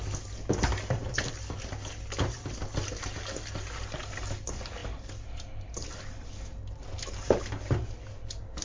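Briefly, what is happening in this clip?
Wet squelching and sloshing as raw shrimp are kneaded by hand in a slurry of tapioca starch, salt and water in a stainless steel bowl, with irregular small clicks of hands and shrimp against the metal. This scrub washes out the fishy smell and firms up the shrimp.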